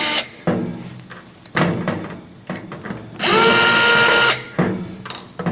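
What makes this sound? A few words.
electric screwdriver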